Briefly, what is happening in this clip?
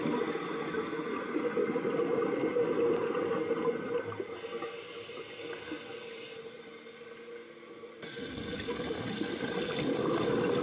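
Underwater recording.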